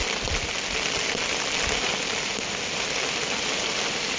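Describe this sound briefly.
Steady rain hiss.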